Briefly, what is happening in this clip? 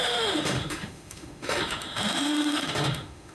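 Industrial overlocker (serger) stitching a waistband seam in three short runs, the motor speeding up and slowing down with each press of the pedal; the last run is the shortest. A single sharp click comes between the first two runs.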